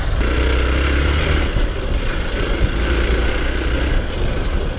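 Single-cylinder dual-sport motorcycle engine running steadily while it rides a dirt track, a low continuous hum with an even rush of noise over it.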